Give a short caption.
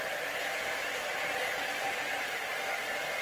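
Rug-cleaning equipment at work: a few short hissing spray bursts.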